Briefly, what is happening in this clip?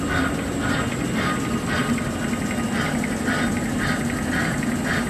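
XY-GU-20A box-drawing facial tissue folding machine running at production speed.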